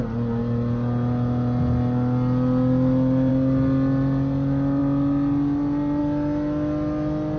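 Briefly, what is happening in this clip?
Dodge Charger's engine accelerating onto a highway in sport mode.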